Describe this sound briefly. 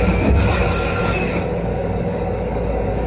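Running noise of a Long Island Rail Road M7 electric railcar, a steady low rumble heard from inside its small restroom. Over it come a few clicks and short bursts of hiss.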